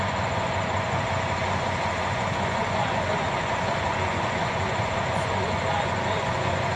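Ready-mix concrete mixer truck's engine running steadily while it discharges concrete down its chute, a constant even drone with a steady hum on top.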